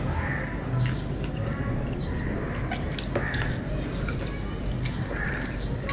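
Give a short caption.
Fingers mixing rice on a stainless steel plate, with a few sharp clicks as they hit the metal, and the soft mouth sounds of a person chewing.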